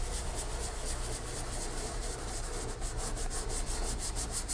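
Fingertips rubbing chalk pastel into sketchbook paper to blend it, a faint scratchy rubbing of quick repeated strokes.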